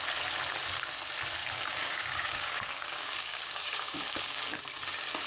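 Sliced onions sizzling in hot oil and ghee in a pressure cooker as they are stirred, with scraping clicks against the metal pot. A sharp tap comes near the end.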